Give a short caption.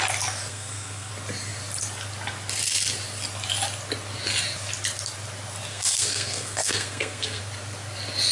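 A person biting into and chewing fried chicken nuggets, a run of irregular short chewing and biting sounds.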